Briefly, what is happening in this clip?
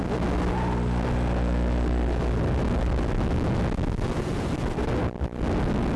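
FPV racing quadcopter's brushless motors and propellers buzzing loud and distorted through the onboard microphone, the pitch stepping and gliding up and down with the throttle.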